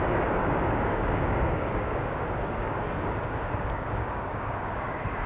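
Jet engines of an Air France Boeing 777-300 running as it moves along the runway, heard as a steady rumble and roar. The sound eases off a little about one and a half seconds in.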